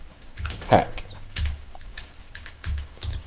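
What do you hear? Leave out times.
Typing on a computer keyboard: an irregular run of key clicks as a short phrase is typed.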